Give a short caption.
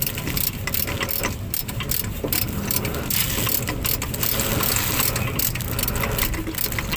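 Ratchet wrench clicking in quick, uneven runs as a bolt is turned by hand.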